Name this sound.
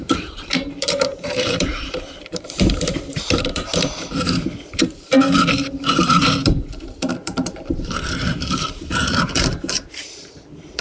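hand tools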